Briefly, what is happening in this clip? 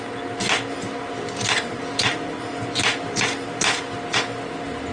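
Chef's knife chopping bell peppers into strips on a plastic cutting board.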